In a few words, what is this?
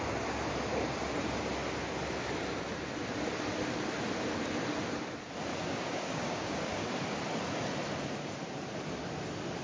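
river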